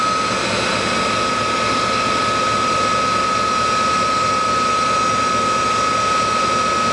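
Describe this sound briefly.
Loud, steady machinery noise of a milk pasteurising plant: a constant hiss with a high-pitched whine held at one pitch throughout.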